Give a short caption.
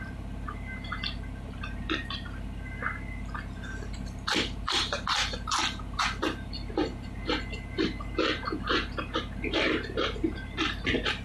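Close-miked mukbang chewing: a person eating a meal of rice, spicy salted fish and cucumber.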